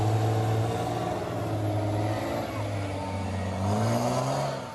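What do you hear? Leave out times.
Big diesel truck engines running at full throttle under load in a truck tug-of-war pull.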